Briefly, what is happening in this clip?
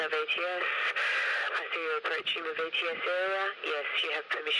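Marine VHF radio traffic on the pilots' channel, heard through a radio speaker.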